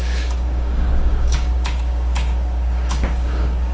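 A handful of faint, sharp computer keyboard and mouse clicks, about five spread irregularly, over a steady low electrical hum.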